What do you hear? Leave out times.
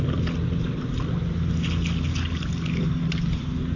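Steady low hum of a bass boat's bow-mounted electric trolling motor running.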